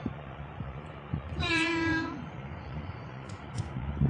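A cat meowing once: one long, steady call a little under a second long, about halfway through.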